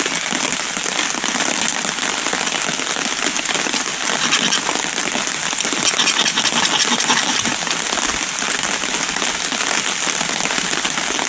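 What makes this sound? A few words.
rain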